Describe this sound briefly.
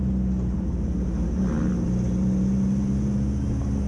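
Honda Accord race car's four-cylinder engine heard from inside the cockpit, its revs rising and falling through the turns.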